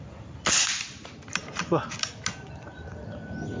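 A single sharp report from a PCP air rifle fired once, just over half a second in. About a second later come four quick sharp clicks, the bolt being worked to load the next pellet by hand.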